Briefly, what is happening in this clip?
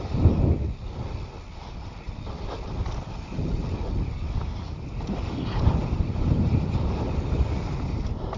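Wind rushing over an action camera's microphone as a mountain bike rolls fast down a dirt trail.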